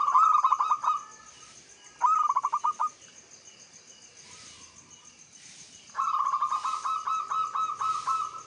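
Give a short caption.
Zebra dove (perkutut) cooing.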